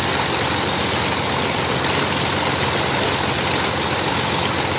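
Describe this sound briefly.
Both Rolls-Royce Merlin V-12 engines of a de Havilland Mosquito ground-running steadily, propellers turning, with no change in speed or level.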